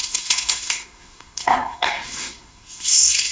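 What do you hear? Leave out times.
Red onion being cut into chunks by hand over a stainless steel saucepan.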